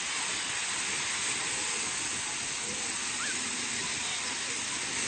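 Steady wash of ocean surf, with faint distant crowd voices mixed in.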